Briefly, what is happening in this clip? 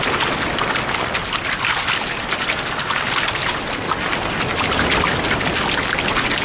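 A mass of Gulf grunion flopping and splashing in shallow wash on wet sand: many quick wet slaps and splashes over a steady rush of water.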